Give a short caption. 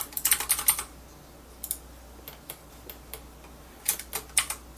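Computer keyboard keys tapped in short irregular clusters, with pauses between them, as Blender shortcuts are entered. A steady low hum from a room fan runs underneath.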